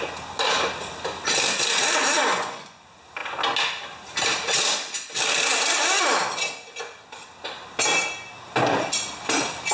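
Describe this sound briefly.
Irregular clanks and knocks of metal tools and parts being handled at the underside of a lawn mower's deck, with short ringing after some strikes.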